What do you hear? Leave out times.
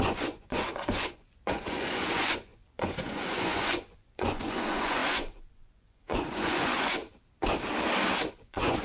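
A broom sweeping a floor.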